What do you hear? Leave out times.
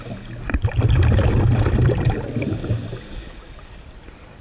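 Scuba diver breathing through a regulator underwater: a soft hiss on each inhale.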